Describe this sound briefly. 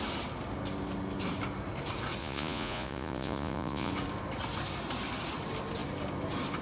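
Rotary premade-pouch packing machine running.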